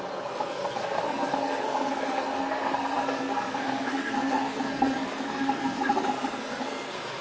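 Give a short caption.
Bathroom sink faucet running, its water splashing into the basin and over a small wet dog being rinsed.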